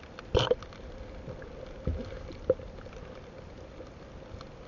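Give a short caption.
Underwater sound through a camera's waterproof housing.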